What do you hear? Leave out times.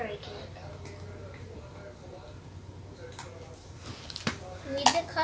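Children's voices without clear words.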